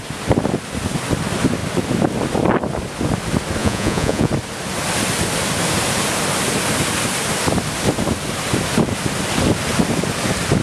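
Storm surf: heavy waves breaking and churning against rocks and a sea wall, with strong gusts of wind buffeting the microphone. About five seconds in, a big wave breaks and makes a steady rushing roar that lasts a few seconds before the gusting takes over again.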